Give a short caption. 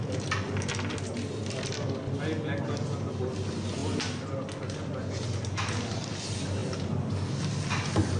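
Murmur of background voices in a large hall, with the clicks and scraping of wooden carrom coins being swept together and stacked on the board.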